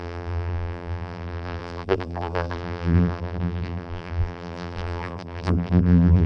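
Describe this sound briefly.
Canoe paddle strokes: the blade swishing and dripping through the water.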